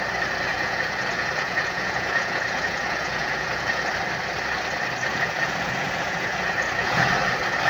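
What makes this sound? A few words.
truck engine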